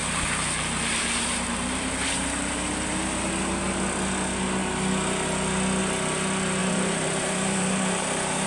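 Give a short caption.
Small engine driving a forage chopper, running steadily.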